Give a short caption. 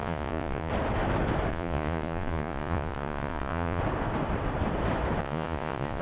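Honda CB500F motorcycle riding at steady road speed: wind rushing over the microphone, with the engine running underneath.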